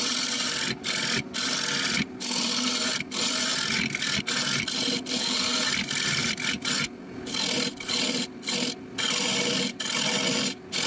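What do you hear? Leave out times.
Woodturning tool scraping into a pine bowl spinning on a lathe, in rasping strokes broken by many short lifts of the tool.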